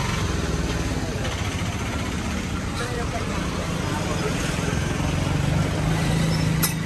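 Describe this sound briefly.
Busy street traffic: vehicle engines running and horns sounding, with voices.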